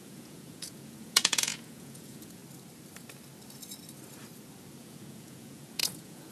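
Small metal clicks and clinks from a cheap soldering iron's metal barrel and parts being handled and worked apart by hand. There is a quick rattle of clinks about one and a half seconds in, with single clicks just before it and near the end.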